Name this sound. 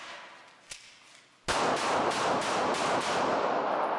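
handgun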